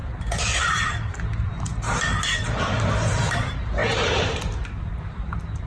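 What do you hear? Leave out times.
Small wire-mesh strainer scooping boiled fusilli out of a pot of water: water splashing and draining back through the mesh in about four bursts, with light metal clinks against the pot.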